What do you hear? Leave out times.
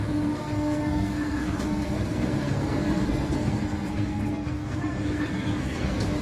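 Giant pendulum ride running as its gondola swings: a steady mechanical hum over a low rumble.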